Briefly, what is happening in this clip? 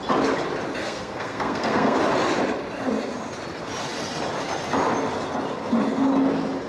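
Hydraulic breaker hammers on large demolition excavators pounding concrete, a continuous clatter of impacts with diesel engines running underneath.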